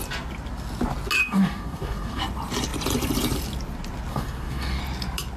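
Soft coloured ice being eaten and scooped with a metal spoon from glass cups of liquid: wet dripping and splashing, with a few sharp clinks of the spoon against the glass, the loudest about one and a half seconds in.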